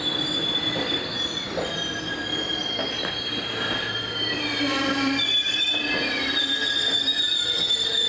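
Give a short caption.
Amtrak Superliner bilevel passenger cars rolling slowly out of the station, wheels rumbling and clicking over the rail joints.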